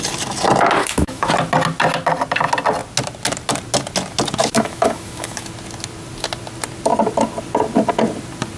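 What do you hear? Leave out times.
Small plastic toy figurines tapped and hopped against a wooden dollhouse staircase and floor as make-believe footsteps. The taps come as rapid, irregular clicks.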